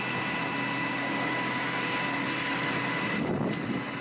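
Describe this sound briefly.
Fire engine running steadily with a constant whine while pumping water to an aerial ladder's stream.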